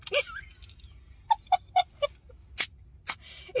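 A woman's soft chuckle of four short pulses, about four a second, followed by two sharp clicks.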